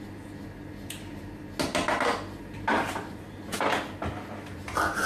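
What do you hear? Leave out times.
Kitchen utensils and containers being handled on a counter.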